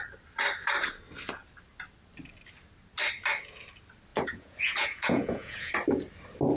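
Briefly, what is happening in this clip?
Camera shutter clicking again and again, single and double clicks at irregular intervals, as a series of photos is taken.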